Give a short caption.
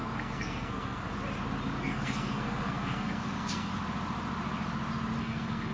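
Birds chirping over the low, rhythmic rotor beat of approaching Boeing CH-47 Chinook tandem-rotor helicopters, which grows steadily louder.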